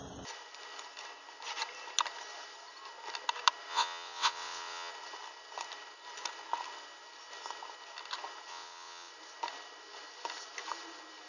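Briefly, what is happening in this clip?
Paper strips and metal paper fasteners being handled on a cardboard sheet: faint rustling with a scattering of small sharp clicks and taps at irregular intervals.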